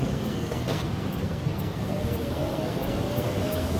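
Steady hum of urban street traffic, with a faint whine that slowly rises in pitch in the second half.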